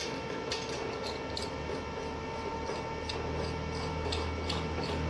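Stainless steel ornament ball being screwed back onto its bolt by gloved hands: faint scattered clicks and the rubbing of metal threads, over a steady background hum that deepens about three and a half seconds in.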